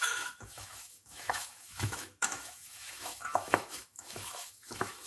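Raw ground beef being kneaded by hand in a stainless steel bowl: irregular squishing and slapping, with sharp knocks where the hand hits the bowl, starting a moment after the beginning.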